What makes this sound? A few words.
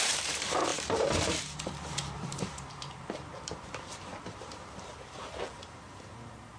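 tissue paper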